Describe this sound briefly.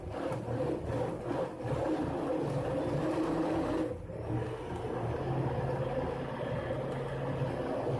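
Hand-held immersion (stick) blender running in a tall beaker, churning a thick green smoothie of spinach, kiwi and banana.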